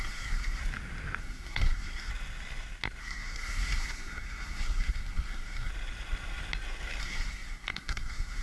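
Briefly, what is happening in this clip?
Wind rushing over a helmet camera's microphone while Rossignol Sin 7 skis carve and scrape across groomed snow, the scraping hiss swelling and fading with each turn.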